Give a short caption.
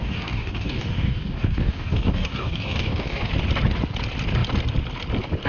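Wind buffeting the camera microphone over the rumble and rattle of a downhill mountain bike riding fast on a dry dirt trail, with many small clicks and knocks from the tyres and bike over the ground.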